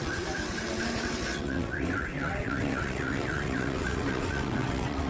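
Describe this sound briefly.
Car alarm sounding.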